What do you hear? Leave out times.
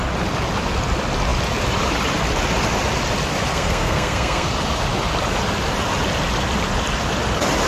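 Fast river water rushing over rocks in rapids below a weir.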